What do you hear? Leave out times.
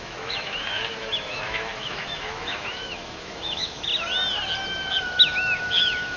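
A flock of small seed-eating birds chirping: many short, quick calls overlapping throughout.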